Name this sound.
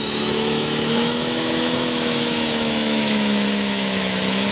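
tractor engine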